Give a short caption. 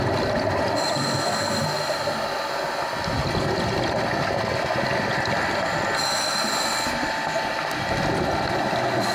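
Scuba diver's regulator breathing heard underwater.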